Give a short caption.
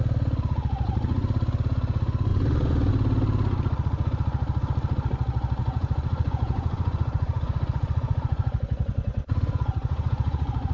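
Royal Enfield Classic 350 Reborn's single-cylinder engine running as the bike is ridden along a rough dirt track.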